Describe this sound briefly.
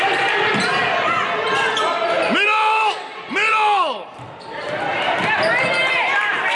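Sound of a basketball game in play in a gym: a crowd talking and calling out.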